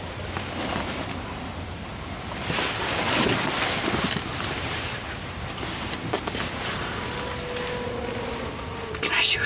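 Hushed whispering between people close to the microphone, with soft rustling and a few short clicks, the busiest stretch a little after the middle.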